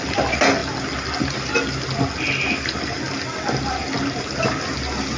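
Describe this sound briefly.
Beef meatball curry simmering in a metal pot, a low steady bubbling.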